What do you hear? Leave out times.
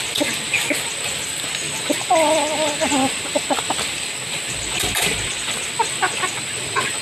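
Chickens clucking in short scattered calls.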